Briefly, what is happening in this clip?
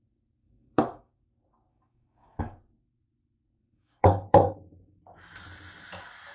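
Four hard knocks as a bowl is handled and set down in a stainless steel sink, the last two close together and loudest.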